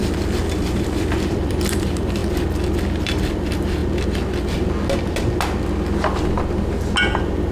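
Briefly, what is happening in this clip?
Cheddar cheese being grated by hand over a cast-iron pan: a run of soft, quick scraping strokes.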